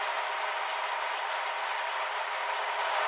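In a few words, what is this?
machinery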